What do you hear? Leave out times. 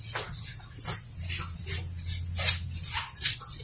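Damp ragi flour being rubbed by hand through a fine stainless-steel mesh sieve, breaking up the lumps.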